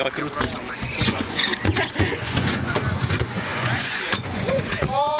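Aggressive inline skate wheels rolling on concrete, with repeated scrapes and clacks as the skater takes off and works a ledge trick. A held high-pitched tone comes in about five seconds in.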